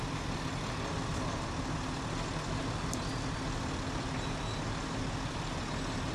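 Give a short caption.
Heavy diesel truck engine running steadily while a rotator wrecker winches a stuck truck in.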